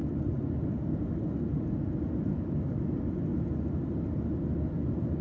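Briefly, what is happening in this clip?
Cabin noise of a Boeing 737-800 in cruise, heard from a window seat over the wing: a steady, deep rumble of the CFM56-7B turbofans and the airflow past the fuselage.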